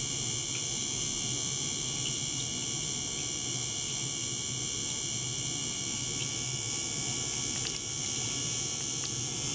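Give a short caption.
Small ultrasonic cleaning bath running with water pumped through tubing and trickling into a glass beaker: a steady watery hiss with a high-pitched whine over a low pump hum.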